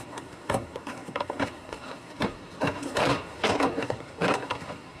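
Hard plastic clicks and knocks as the Polaris RZR Pro R's plastic center console is worked loose and lifted out: about a dozen separate knocks, irregularly spaced, the loudest a little past the middle.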